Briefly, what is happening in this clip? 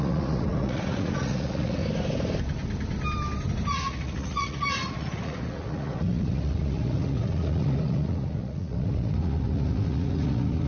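A heavy truck's diesel engine running.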